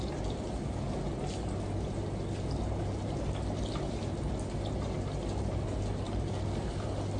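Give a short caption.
Ambient mix of a washing machine, shower water and rain: a steady rush of running water over a low hum, with faint scattered drips.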